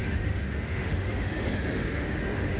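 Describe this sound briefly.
Canadian National freight train rolling past: a steady, loud rumble of the train's wheels on the rails, with scattered clicks.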